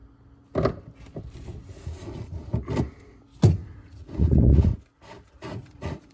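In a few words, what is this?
plumbing work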